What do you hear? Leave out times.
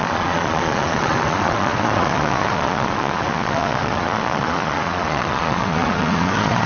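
Steady road traffic noise.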